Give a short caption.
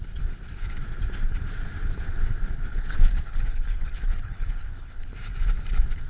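Mountain bike rolling over a rough, rocky trail.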